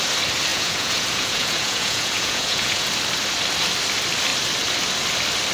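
Steaks sizzling steadily in hot oil in a frying pan.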